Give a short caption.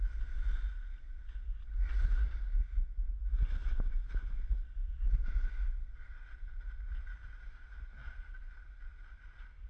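Wind buffeting a body-mounted camera's microphone during a fast downhill run through deep snow, with repeated swishes as the snow is cut on each turn.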